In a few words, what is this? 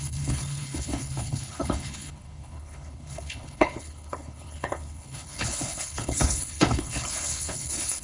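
frying food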